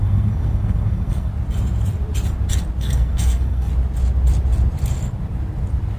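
A cat's paws and claws clicking and scraping on hard patio tiles as it walks: about ten light, scratchy clicks over a few seconds. A low steady rumble runs underneath.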